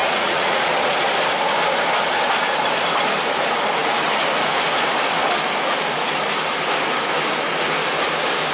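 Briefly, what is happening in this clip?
Narrow-gauge rail gang car (track motor car) running along the track: a loud, steady mix of motor and steel wheels on the rails.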